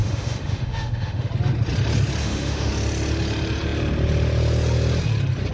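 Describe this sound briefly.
Motor vehicle engine running while on the move, under a heavy, steady low rumble.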